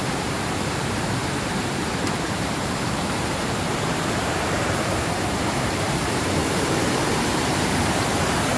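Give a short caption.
Rain-swollen creek rushing over rock in small waterfalls and rapids.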